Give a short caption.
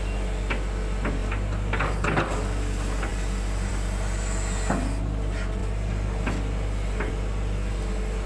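Hitachi 120 excavator's diesel engine running steadily, heard from the cab, with scattered clicks and knocks as the bucket scrapes and levels mud.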